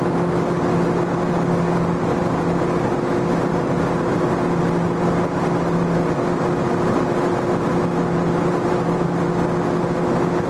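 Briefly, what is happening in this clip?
Steady loud electrical hum and drone from an M7 electric multiple unit creeping slowly into an underground platform.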